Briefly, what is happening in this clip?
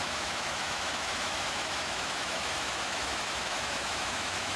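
Steady rush of falling water from fountain jets and a stepped cascade splashing into a pond.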